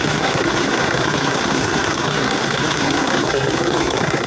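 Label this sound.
diesel engine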